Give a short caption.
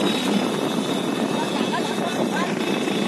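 Many motorcycles running together along a road, their engine noise steady.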